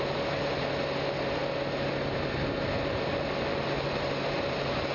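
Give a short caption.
Wind rushing over an onboard camera on a 3 m electric RC plane, with the steady whine of its electric motor and propeller.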